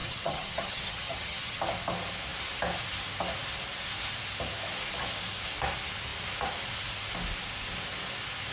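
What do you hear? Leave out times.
Chopped onion sizzling in hot olive oil in a nonstick wok, with a steady hiss, while a wooden spatula taps and scrapes the pan as it is stirred.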